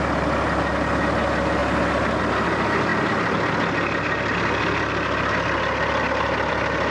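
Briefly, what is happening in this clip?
Peterbilt semi truck's diesel engine idling steadily.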